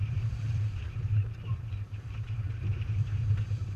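Strong wind buffeting the deck-mounted camera's microphone as the sailboat beats upwind in an 18–22 knot breeze: a steady low rumble that keeps rising and falling, with a faint hiss of wind and water above it.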